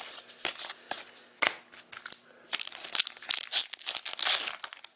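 Foil wrapper of a 2013-14 Upper Deck SP Authentic hockey card pack crinkling and tearing as it is opened by hand, with cards clicking and sliding against each other. The crinkling grows denser and louder past the middle.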